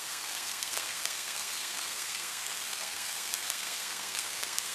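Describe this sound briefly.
Steady, even rain falling, a dense continuous patter of drops.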